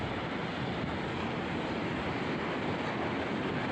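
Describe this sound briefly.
Sea surf breaking and washing up onto the shore: a steady, loud rush of waves.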